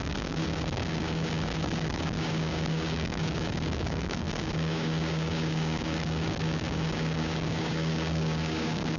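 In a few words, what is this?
aircraft engine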